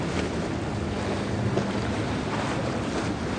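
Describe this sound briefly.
Outboard motor on a small center-console boat running at speed through choppy water, its pitch rising and falling over and over, over a steady rush of waves and wind on the microphone.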